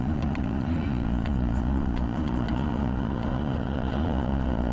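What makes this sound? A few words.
car engine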